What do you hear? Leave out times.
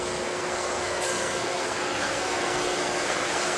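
Amtrak Maple Leaf passenger cars rolling past close by, a steady rumble of wheels on rail.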